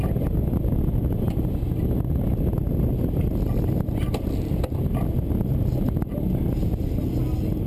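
Loud, steady rumble of wind on the microphone over a fishing boat's running outboard motor, with a few sharp clicks around the middle.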